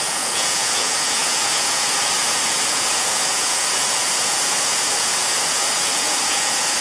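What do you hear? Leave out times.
Rotating konpeito pan tumbling a bed of small sugar grains: a steady sandy hiss with faint ticking of grains over the pan's machinery.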